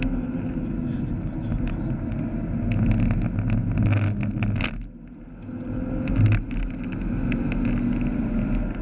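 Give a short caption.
Vauxhall Astra VXR's turbocharged 2.0-litre four-cylinder engine running at speed on track, heard from inside the cabin over tyre and road noise.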